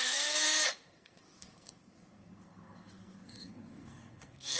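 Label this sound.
drill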